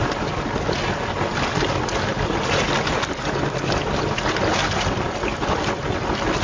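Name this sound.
sea lion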